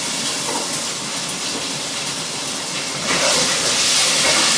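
Minced-beef meatballs sizzling in a frying pan on a gas hob, the sizzle getting louder a little over three seconds in.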